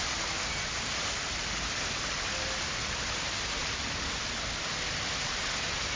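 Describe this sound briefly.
Floodwater cascading down stone steps.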